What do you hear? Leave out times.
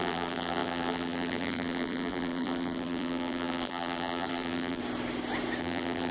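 Wind on the microphone over small waves washing onto a sandy shore.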